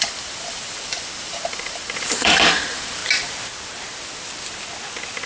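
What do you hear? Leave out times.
Light clicks and knocks of a plastic measuring cup and silicone spatula against a plastic bowl as colorant is stirred into cold process soap batter.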